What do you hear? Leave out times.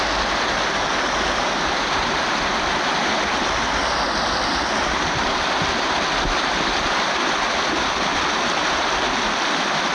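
Shallow river current flowing steadily over gravel, an even rushing of water.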